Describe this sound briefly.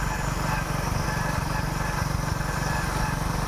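Motorcycle engine running steadily at cruising speed on the open road, a constant drone that does not rise or fall.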